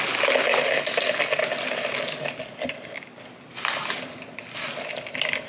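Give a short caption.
A clear plastic zip bag crinkling as chunky potting mix is poured and shaken out of it into a plastic pot, with gritty rattling of the mix.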